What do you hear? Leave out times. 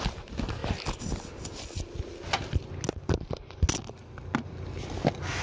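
Inside a Seibu 2000 series train car at a station stop: a low steady hum.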